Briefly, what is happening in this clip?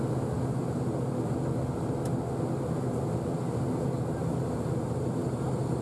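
Turboprop airliner's engines and propellers heard from inside the cabin, a steady drone holding one pitch and level at taxi power.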